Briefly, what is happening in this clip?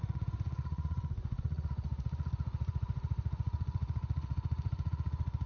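BMW G 310 GS's 313 cc single-cylinder engine running at low, steady throttle as the motorcycle is ridden slowly on dirt, its exhaust pulses coming evenly.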